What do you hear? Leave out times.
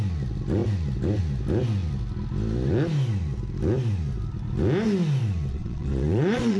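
Kawasaki Z800's inline-four engine breathing through a LeoVince aftermarket slip-on exhaust, blipped repeatedly from idle. There are about seven quick revs, each climbing sharply and falling straight back to idle.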